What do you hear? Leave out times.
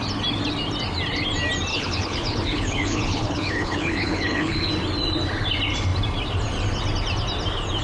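Small birds chirping and singing, many short calls and trills, over a low steady hum of background noise.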